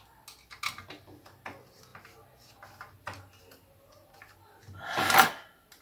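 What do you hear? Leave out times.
Handling noise of a CPU cooler being set onto a motherboard and cables being moved on a workbench: irregular clicks, taps and short scrapes of plastic and metal, with a few louder knocks and rustles scattered throughout.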